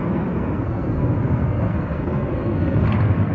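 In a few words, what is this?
jet engine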